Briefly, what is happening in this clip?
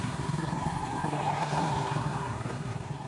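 A motor vehicle's engine running steadily.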